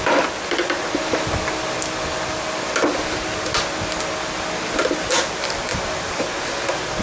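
Baked headlight assembly being pried apart by hand, the lens pulling away from the housing: a series of sharp cracks and clicks every second or so as the heat-softened glue lets go, over a steady hum.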